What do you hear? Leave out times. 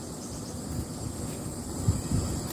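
Steady high-pitched insect chirring.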